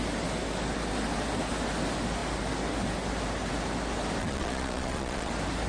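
A rain-swollen stream in flood, its muddy water rushing in a torrent after record heavy rain. It makes a steady, unbroken rushing noise.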